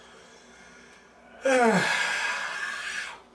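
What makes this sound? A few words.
exhale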